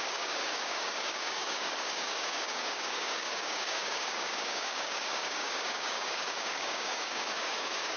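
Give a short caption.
Steady rain falling, a constant even hiss with no thunder or other events.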